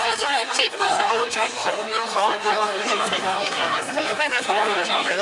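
Several people chatting at once, their voices overlapping into an unbroken babble of conversation.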